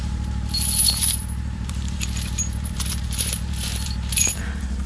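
A Ventrac compact tractor's engine idling steadily, with light metallic clinking and jingling as the Brush Grubber's hardware is handled and fitted around the stems.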